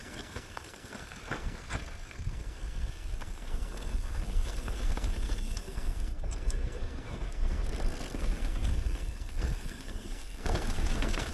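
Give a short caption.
Mountain bike ridden down a rough trail: tyres rumbling over dirt and rock, with frequent rattles and knocks from the bike and wind buffeting the action-camera microphone.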